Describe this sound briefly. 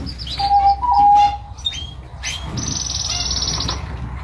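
Domestic canaries chirping and calling.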